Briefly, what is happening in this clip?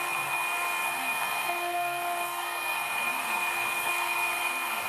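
CNC engraving machine's spindle running with a steady high whine as its fine engraving bit cuts a brass workpiece. A rhythmic low pulsing and short rising-and-falling tones come and go as the axes move the cutter along the design.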